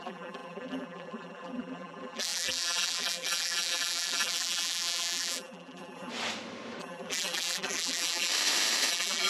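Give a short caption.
Wire-feed MIG welding on the steel bumper tubing.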